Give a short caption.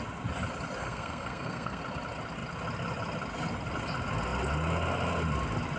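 Heavy diesel engines of hydraulic excavators and a tipper truck running.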